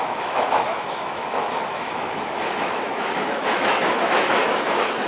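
London Underground Piccadilly line train running at speed through a deep-level tunnel, heard from inside the carriage as a steady rushing rumble. The wheels clatter over the rail joints, more loudly about three and a half seconds in and again near the end.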